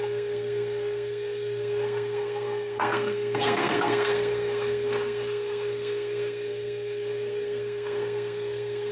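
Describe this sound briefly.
A steady electrical hum with one constant tone throughout, under light rubbing of plastic bowls being handled at a kitchen sink.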